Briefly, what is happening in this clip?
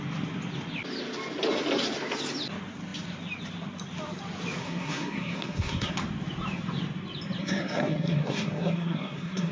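Scattered knocks and clatter of clay bricks and a wire fan guard being handled on a concrete floor, over a steady low hum. Chickens cluck and call in the background.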